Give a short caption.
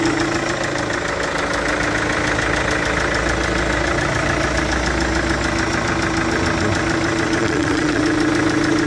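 Chevrolet Captiva VCDi 16V four-cylinder common-rail diesel idling steadily. The engine is losing compression past one injector through a failed injector-to-cylinder-head seal, which blows combustion gas.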